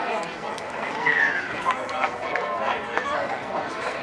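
Players' voices calling out during a touch football game, several overlapping shouts and calls, with one longer falling call about a second in.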